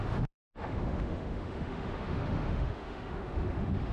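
Gentle sea waves washing onto a sandy beach, with wind rumbling on the microphone. The sound cuts out completely for a moment about half a second in, then comes straight back.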